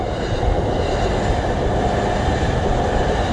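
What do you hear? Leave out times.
Japanese railway level-crossing warning bell ringing in a steady, quick repeating ding.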